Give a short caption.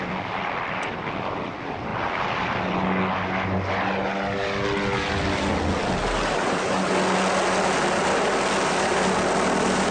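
Helicopter hovering close overhead on a long-line lift, its rotor and turbine running loud and steady.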